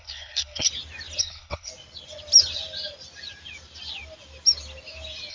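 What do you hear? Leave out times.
Brown rock chats chirping at the nest.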